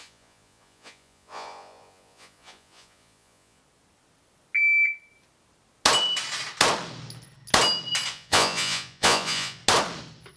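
A shot timer beeps once, and about a second later a Glock pistol fires six shots, a little under a second apart, at a rack of steel plates. Plates clang and ring on the hits; two of the six shots miss.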